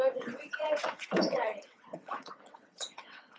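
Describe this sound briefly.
A group of children getting up from the floor.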